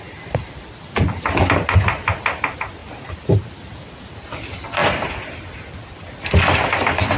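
A fox and a cat scuffling on and around a wooden box. Scattered knocks and a quick run of about seven clicks give way to a single thud, then short hissy noise bursts later on, the longest starting about a second and a half before the end.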